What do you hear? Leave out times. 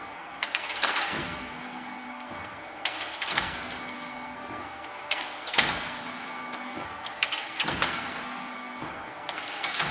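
Aluminium circles handled at a stacking station.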